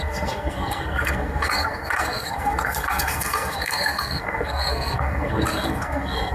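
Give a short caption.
Ring-necked dove squabs begging while being fed by the parent.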